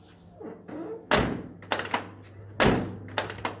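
Steel door of a 1995 VW Kombi Clipper shut twice, two solid thunks about a second and a half apart, with lighter latch and handle clicks between and after. It closes without rattling.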